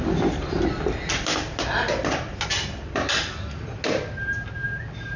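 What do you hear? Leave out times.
Sharp clacks of xiangqi pieces being set down and slid on a wooden board, mixed with presses of a chess clock's buttons: about a dozen hard clicks at uneven intervals.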